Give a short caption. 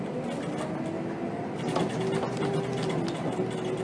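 Scania K270 city bus under way, heard from the driver's seat: the engine and driveline drone steadily with a whine that glides up and down in pitch as the bus speeds up and slows.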